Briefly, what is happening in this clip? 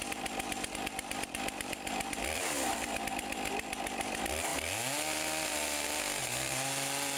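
Stihl chainsaw on a Logosol chainsaw mill ripping a maple log lengthwise.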